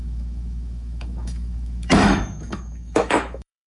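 A mallet striking a leather hole punch once, loud and sharp, about two seconds in, followed by two quick lighter knocks, over a low steady hum.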